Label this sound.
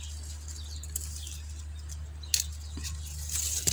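bird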